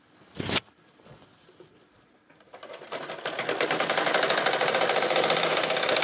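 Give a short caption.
Domestic sewing machine running steadily as it stitches a seam through cloth.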